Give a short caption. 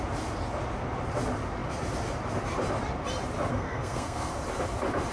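Sotetsu 12000 series electric train running between stations, heard from inside motor car MoHa 12501: steady running noise with wheels clicking over rail joints now and then.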